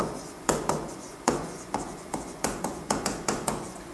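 Stylus writing on an interactive smart board: irregular light taps and short scratches as the letters are written.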